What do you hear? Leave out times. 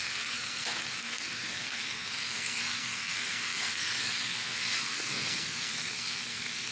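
Sliced pork, cabbage and carrot sizzling steadily in a hot frying pan on a camp stove.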